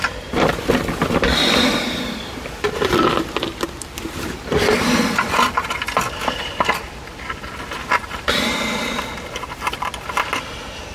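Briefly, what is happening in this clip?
Gloved hands handling wooden snap traps on a gravel crawlspace floor: irregular scraping, rattling and small metallic clicks and clinks from the traps' wire bars and springs, with stones shifting underfoot.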